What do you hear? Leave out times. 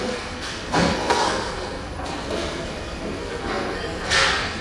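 Background chatter of several people.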